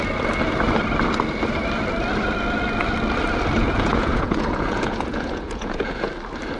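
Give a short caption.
Electric mountain bike descending a rough forest trail: tyres rumbling and crunching over gravel and rock, with frequent knocks and rattles from the bike over bumps.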